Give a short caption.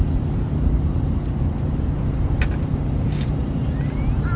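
Steady low outdoor rumble.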